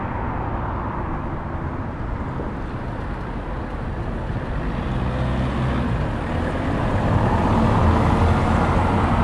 Mercuriusweg. Brinckhorst - Mercuriusweg ground
Mercuriusweg ground. Brinckhorst sound mapping group project.